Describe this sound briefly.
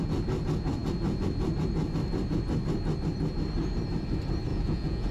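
Rio Grande Southern No. 20, an 1899 4-6-0 Ten-Wheeler steam locomotive, running under way, heard from its cab: a steady, rapid mechanical rhythm from the engine and running gear.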